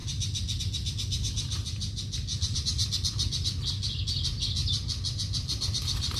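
A high-pitched animal trill, a fast even pulsing of about ten beats a second, carries on steadily over a low rumble.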